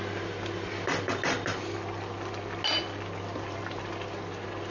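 A wooden spoon knocked against the rim of a stone-coated frying pan, four quick clacks, then one sharper clack with a brief ring about three seconds in as the spoon is taken out of the pan.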